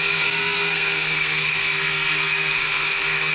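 Handheld rotary tool spinning a small wire wheel against a diecast toy car body, a steady high whine. The wire wheel is cleaning the body with polish ahead of zinc plating.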